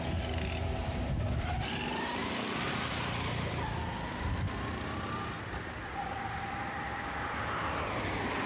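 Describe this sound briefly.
Small step-through motorcycle pulling away and accelerating, its engine pitch rising as it goes off down the road.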